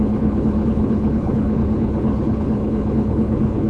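Steady hum and hiss inside a stopped car's cabin, the engine idling, with one constant tone running through it and no changes.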